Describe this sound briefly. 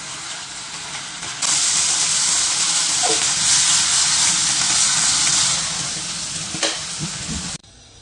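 Chicken strips sizzling in oil and barbecue sauce in a nonstick pan while a spatula turns them.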